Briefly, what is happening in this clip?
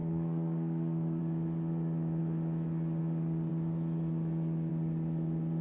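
An engine running at a steady, unchanging speed: a constant low hum with evenly spaced overtones.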